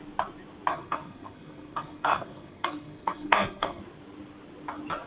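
Chalk tapping and scraping on a chalkboard as a phrase is written out: about a dozen short, faint strokes at an uneven pace.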